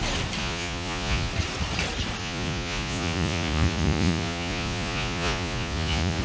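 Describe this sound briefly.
Heavy rain pouring steadily onto corrugated metal roofs, a dense, even downpour made of countless drop impacts.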